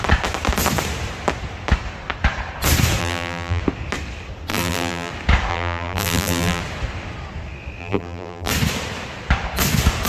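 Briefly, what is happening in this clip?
Fireworks display.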